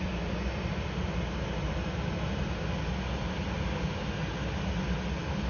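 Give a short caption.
Boeing 737 jet engines running at idle thrust as the airliner taxis in to park, a steady roar with a high whine.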